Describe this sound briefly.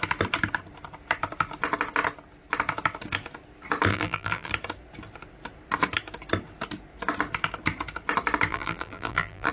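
Typing on an iKBC Poker II 60% mechanical keyboard with Cherry MX Red linear switches and PBT keycaps: quick runs of keystroke clacks in irregular bursts with short pauses between them.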